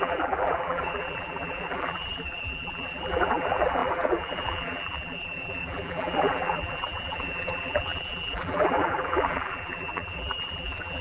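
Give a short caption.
Night ambience: a high, thin trill from a night chorus running almost without a break.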